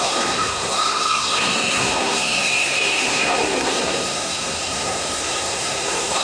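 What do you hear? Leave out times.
Air tools running in short repeated bursts, each starting with a sudden high whine that drops slightly in pitch and holds, several overlapping, over a constant hiss.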